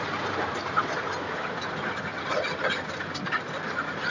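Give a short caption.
Muddy floodwater rushing down a street: a steady noisy rush with constant irregular splashing and gurgling.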